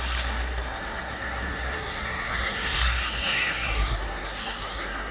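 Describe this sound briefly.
Onboard sound of a Sodi go-kart at race speed: its motor runs with a pitch that rises and falls through the laps, over a low wind rumble on the camera. Short high tyre squeals come in the corners.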